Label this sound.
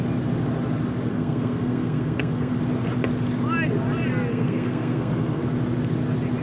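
cricket bat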